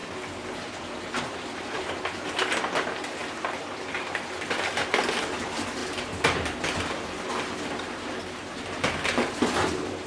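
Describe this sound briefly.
A 55-gallon barrel sugar-syrup mixer running, with a steady low motor hum and water churning in the barrel, while granulated sugar is poured in from a plastic 5-gallon bucket. Scattered knocks sound through it.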